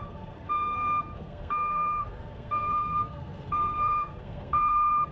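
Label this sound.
reversing alarm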